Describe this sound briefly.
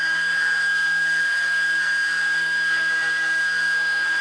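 Electric motor and propeller of an FPV model aircraft, heard from the camera on board: a loud, steady high-pitched whine that holds one pitch, over a constant hiss.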